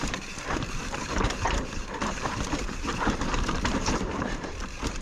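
Mountain bike clattering down a steep, rocky trail: irregular knocks and rattles from tyres and frame hitting rock, over a steady low rumble.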